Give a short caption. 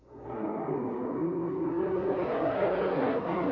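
Comp eliminator dragster's racing engine at full throttle down the drag strip.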